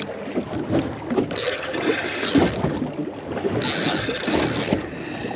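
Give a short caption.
Penn spinning reel being cranked against a hooked fish, its gears and handle working in uneven spurts, with wind buffeting the microphone.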